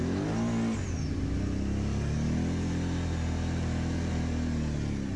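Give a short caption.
ATV (quad bike) engine running at low speed on a rough dirt trail, its pitch rising and falling several times as the throttle is opened and eased off.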